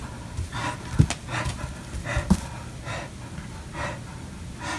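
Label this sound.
dog breathing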